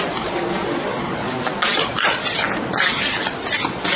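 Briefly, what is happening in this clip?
A tarot deck being shuffled by hand.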